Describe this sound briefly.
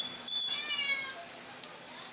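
A steady high insect trill, with clusters of short, sharp high chirps over it and a few sliding calls that fall in pitch.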